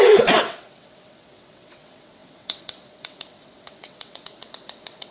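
A short spoken word at the start, then a run of light, sharp clicks from a small plastic servo tester being handled. The clicks begin about three seconds in and quicken to about six a second near the end.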